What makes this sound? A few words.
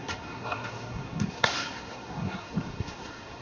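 baseball catch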